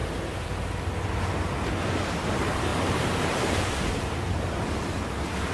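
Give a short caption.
Water rushing and splashing steadily as a moving yacht's hull churns up a foaming wake.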